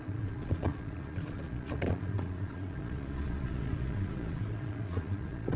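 A few light clicks and knocks, the loudest about two seconds in, as a Zippo lighter is handled and lifted out of its gift box, over a steady low hum.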